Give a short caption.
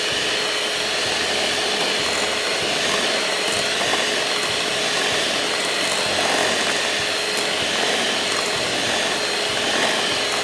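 Electric mixer running steadily with a faint whine, whipping cold whipping cream towards medium peaks.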